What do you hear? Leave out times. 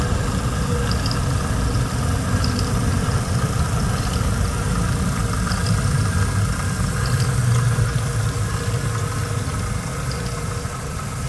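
Model class 08 diesel shunter running on a model railway layout, pushing coaches.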